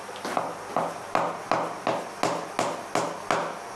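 A cleaver chopping through folded dough onto a wooden cutting board as hand-rolled noodles are cut. There are about ten even chops, roughly three a second, starting about half a second in.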